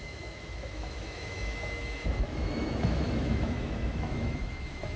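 Jet-powered semi truck's turbine engine running, a steady roar with a high whine held throughout, with a few low thumps as flames shoot from its exhaust stacks.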